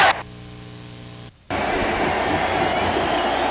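Stadium crowd noise in an old TV broadcast cuts off abruptly, leaving about a second of steady low electrical hum and a short dropout, the sign of an edit in the recording. The crowd noise then comes back, a little quieter, as a steady wash.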